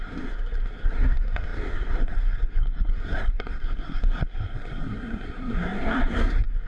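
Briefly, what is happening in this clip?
KTM 150 SX two-stroke dirt bike engine being ridden hard, revving up and down over and over as the rider works the throttle and gears.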